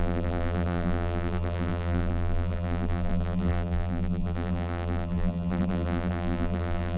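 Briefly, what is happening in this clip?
Lancia Y's 1,242 cc Fire 16-valve four-cylinder engine under full-throttle acceleration from a standstill, heard inside the cabin.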